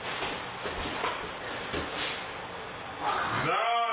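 Grappling noise: gi fabric rubbing and bodies shifting on the mats, with a few short knocks about one and two seconds in. A man's voice comes in near the end.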